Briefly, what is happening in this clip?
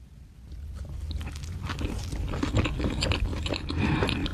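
Close-miked biting and chewing of sugar-dusted, cream-filled doughnuts: a dense run of small clicks and mouth noises.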